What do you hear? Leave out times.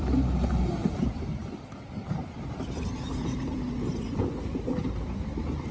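Diesel dump truck engines running steadily while a tipped bed unloads soil and rock, with scattered knocks of rocks tumbling out.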